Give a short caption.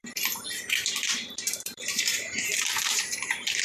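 Irregular crackling and crinkling clicks of a plastic sauce packet being squeezed and handled.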